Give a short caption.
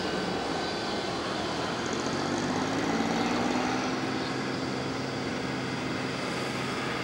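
Boeing 727-200 freighter's three JT8D turbofans running at taxi power, a steady jet whine over a rushing noise.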